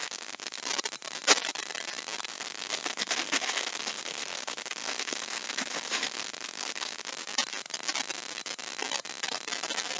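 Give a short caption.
Compact trim router running and cutting a mortise into hardwood: a steady rushing noise that swells and dips as the bit bites into the wood.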